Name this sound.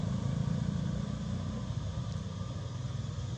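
engine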